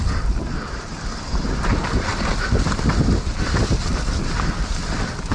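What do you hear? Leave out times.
Wind buffeting a helmet-mounted GoPro's microphone as a mountain bike rolls down a dirt singletrack, with many short rattles and knocks from the bike and tyres over the rough trail.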